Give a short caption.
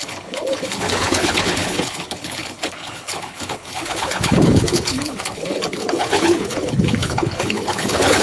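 Domestic pigeons cooing in a loft, with sharp clicks and knocks among them.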